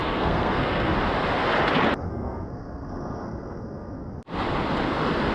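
Rough sea surf and wind on the microphone, a loud steady rush. A little over one and a half seconds in it turns muffled for about two seconds, then snaps back to full after a sudden break.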